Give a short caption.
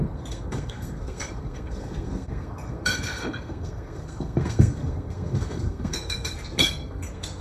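Forks and spoons clinking and scraping against plates as several people eat, in scattered, irregular clinks, a few of them sharper and ringing.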